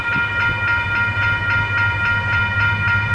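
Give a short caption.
A grade-crossing bell rings with a steady, rapid beat.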